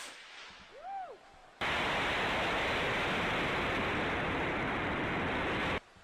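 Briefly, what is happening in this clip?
Three model rocket motors igniting and burning with a steady rushing roar at liftoff. After abrupt cuts, loud, distorted rushing air noise on the rocket's onboard camera as it climbs and tips over.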